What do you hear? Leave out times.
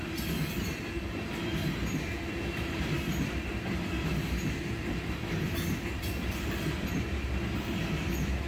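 Tank cars of an oil train rolling past: a steady rumble of steel wheels on rail, with regular clicks as the wheels cross rail joints.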